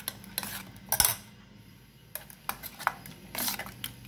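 Steel spoon clinking and scraping against a stainless steel bowl while beating an egg and onion omelette mixture, in irregular strokes with a quieter lull of about a second midway.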